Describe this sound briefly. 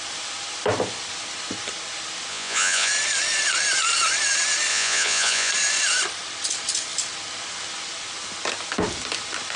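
Kitchen handling sounds: a metal spoon clicking against a glass jar and a stainless steel mixing bowl in scattered knocks.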